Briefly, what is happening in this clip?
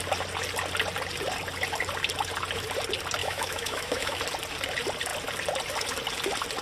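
Water trickling and splashing steadily from a small backyard pond fountain.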